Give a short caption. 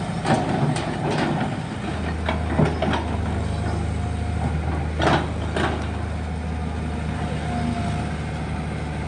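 Kobelco Yutani SK045 hydraulic excavator's diesel engine running steadily under work, with scattered knocks and clatter as the bucket digs and scrapes through ground, stumps and roots.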